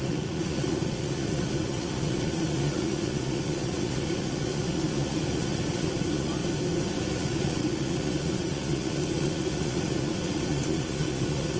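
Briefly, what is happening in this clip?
Steady cabin noise inside a Boeing 757-200 climbing out after takeoff: a constant engine drone and rush of air past the fuselage.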